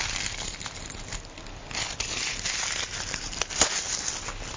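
White tissue paper crinkling, crackling and tearing as a small wrapped gift is pulled open by hand, with one sharper crackle just before four seconds in.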